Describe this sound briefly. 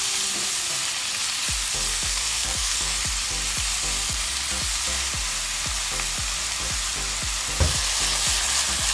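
Minced garlic, ginger and dried chillies sizzling in hot oil in a nonstick wok as they are stirred.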